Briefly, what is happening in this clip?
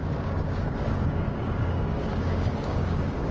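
Wind buffeting the microphone: a steady low rumble with a fluttering roughness.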